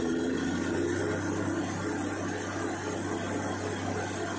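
Truck-mounted borewell drilling rig running steadily: its engine and air compressor drive the down-the-hole drill with a constant hum and rushing. Muddy water and cuttings are being blown up out of the borehole, the sign that the bore has struck water.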